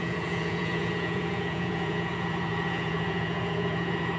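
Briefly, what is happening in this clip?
Heavy excavator diesel engines running steadily under load, pulling a fishing boat, with a steady whine above the engine note.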